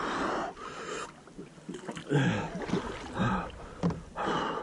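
A person breathing hard in excited puffs and gasps, about five breaths roughly a second apart, some with a short grunt in them.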